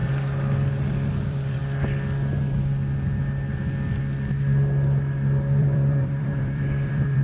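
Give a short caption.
Small boat's outboard motor running at a steady speed as the boat travels across a lake, over a steady rush of wind and water.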